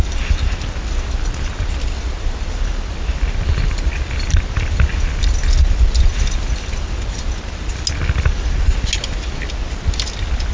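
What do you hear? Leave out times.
Low wind rumble on the microphone, with a few scattered sharp clicks and knocks from the climber's metal gear, carabiners and quickdraws, as he moves up the rock and clips the rope.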